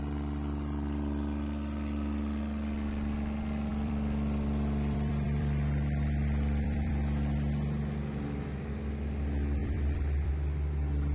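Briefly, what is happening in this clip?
Diesel tractor engine labouring as it hauls a heavily loaded sugarcane trolley.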